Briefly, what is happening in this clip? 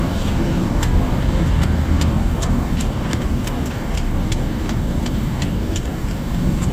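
Cat lapping milk from a shallow dish.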